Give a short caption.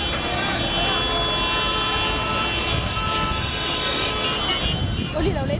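Vehicle horns sounding in long held blasts over street traffic.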